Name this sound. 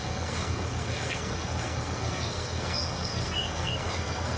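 bird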